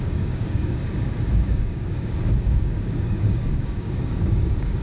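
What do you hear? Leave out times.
Steady low rumble of tyre and wind noise from an electric car driving along the road, swelling unevenly.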